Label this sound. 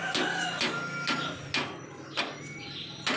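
hammer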